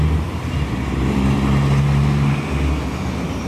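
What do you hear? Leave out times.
Heavy diesel trucks with Jake brakes (engine brakes) on, the loud engine note falling in pitch as each truck slows.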